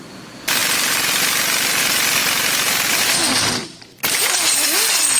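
Pneumatic impact wrench hammering on a nut of a Nissan 240SX differential through a long socket, in two long bursts with a short break about four seconds in.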